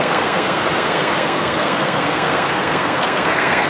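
Steady rush of water pouring through the overflow and concrete channels of koi ponds, with a light click about three seconds in.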